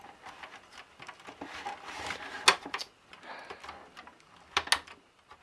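Plastic clicks and soft scraping from a Sky HD set-top box's casing being lifted and prised apart by hand: a few sharp clicks, the loudest about halfway through, with rubbing between.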